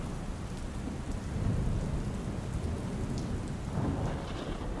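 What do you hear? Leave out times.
Steady rain with rumbling thunder.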